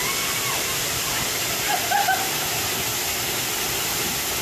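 Steady rushing hiss of a waterfall, falling water close by, with brief faint voices near the start and about two seconds in.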